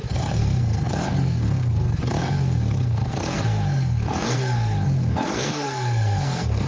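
Honda Winner 150's single-cylinder engine running through a newly fitted Redleo aftermarket exhaust. After a steady idle, the throttle is blipped repeatedly, the note rising and falling about every half second.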